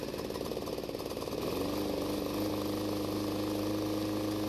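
6 hp Subaru engine on a Snapper commercial walk-behind mower running after a pull start, on gas again now that the carburettor has been cleaned. It runs roughly at first, then about one and a half seconds in it picks up speed and settles into a steady, even drone.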